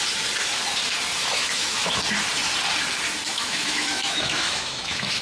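Small clicks and rustles of paper fast-food packaging being handled and food being eaten, over a steady background hiss.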